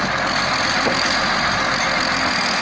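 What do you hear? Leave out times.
Diesel engine of a Hyundai excavator running steadily as its bucket digs wet sand out of a water-filled pit.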